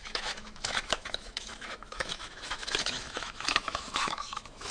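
Small paperboard product carton being opened by hand: the flaps scraping and the card rustling, with an irregular run of small clicks.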